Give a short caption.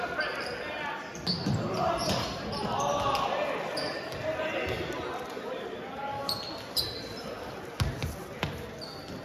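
Volleyballs being hit and bouncing on a hardwood gym floor: irregular sharp smacks that echo around a large gymnasium, amid players' voices and chatter.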